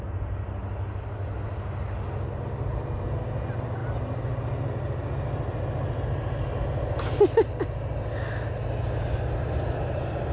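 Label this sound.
engine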